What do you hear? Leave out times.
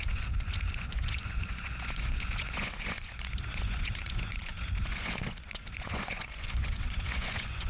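Rain and spray pattering on a deck-mounted camera's housing, over wind rumbling on the microphone and water rushing along the hull of a Class 40 racing sailboat sailing hard in a storm.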